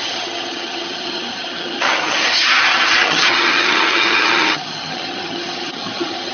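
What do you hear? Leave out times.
Wet vacuum sucking water out of a flooded carpet.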